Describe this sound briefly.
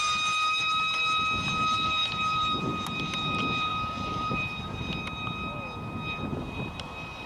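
ParkZone F-27Q Stryker's brushless electric motor and propeller whining high overhead at speed.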